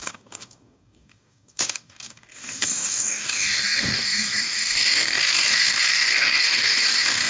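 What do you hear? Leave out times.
Battery-powered Plarail toy train (Duck) running with a high motor whine and rattling plastic gears, mixed with clicks and knocks of handling.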